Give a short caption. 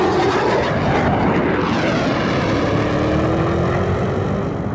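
Jet aircraft flying past: a loud rushing engine noise with a sweeping, shifting quality.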